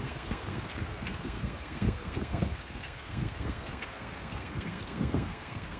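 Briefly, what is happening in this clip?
Steady heavy rain falling, with scattered drops pattering and low rumbles of thunder a few times.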